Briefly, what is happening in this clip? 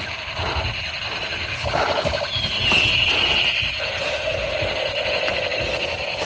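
Night-time forest ambience: a steady high chirring of insects.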